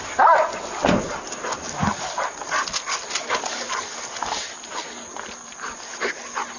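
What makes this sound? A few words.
dog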